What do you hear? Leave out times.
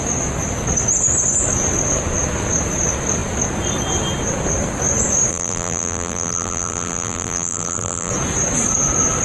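Steady, high-pitched chorus of insects, pulsing slightly.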